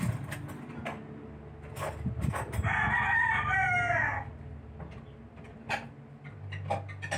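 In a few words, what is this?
rooster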